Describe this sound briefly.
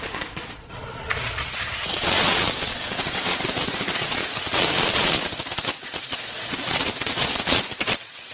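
Glory coin counter counting a hopper of quarters: a fast, continuous rattle of coins feeding through the machine and dropping down its chute into a bucket.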